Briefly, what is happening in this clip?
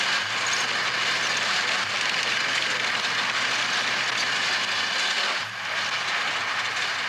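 A heavy vehicle's engine running with steady mechanical clatter and noise, its low tone shifting in pitch now and then.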